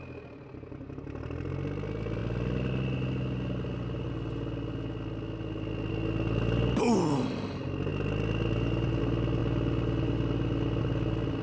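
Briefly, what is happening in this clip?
Small electric gear motors of a Huina radio-controlled toy excavator whirring as the boom and bucket work, their pitch rising and falling in long swells over a steady high whine.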